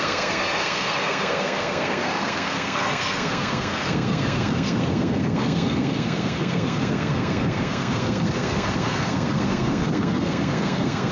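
A steady engine rumble, growing louder about four seconds in.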